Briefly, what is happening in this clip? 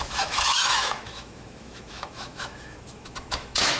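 The shell of a small ITX PC case sliding along its chassis, rubbing and scraping, with several sharp clicks and knocks as it is pushed into place.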